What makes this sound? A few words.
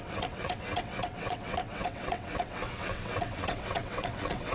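power hammer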